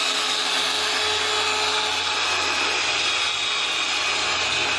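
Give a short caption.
Electric paint polisher running with its pad on a car hood's paint.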